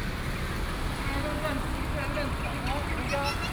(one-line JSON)
{"title": "苓雅區福南里, Kaohsiung City - in front of the temple", "date": "2014-05-15 17:23:00", "description": "In the square in front of the temple, Traffic Sound", "latitude": "22.63", "longitude": "120.33", "altitude": "9", "timezone": "Asia/Taipei"}